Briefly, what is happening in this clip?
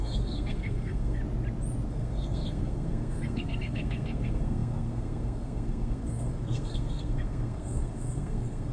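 Small birds chirping.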